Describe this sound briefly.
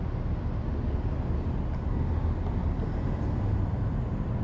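Steady city street traffic noise, mostly a low rumble of passing vehicles.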